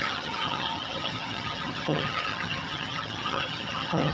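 Beef skin stir-frying in a wok, sizzling steadily. The spatula scrapes through the pieces and knocks against the pan twice, about two and four seconds in.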